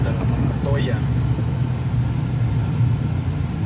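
Steady low rumble of a car heard from inside its cabin, with a brief faint voice near the start and again about a second in.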